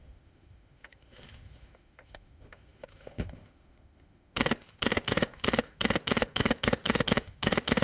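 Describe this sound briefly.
Airsoft gunfire.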